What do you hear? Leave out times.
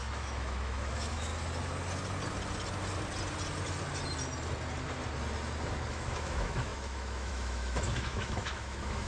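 Caterpillar D7G bulldozer's diesel engine running under load, its pitch rising and falling, with a faint high whine that swells and fades.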